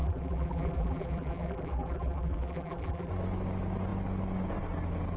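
A car's engine and tyres drone steadily, heard from inside the cabin while driving. The low hum creeps up slightly in pitch and drops back a little after four seconds.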